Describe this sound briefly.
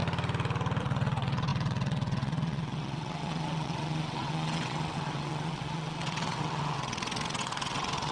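Small garden tractor engines running.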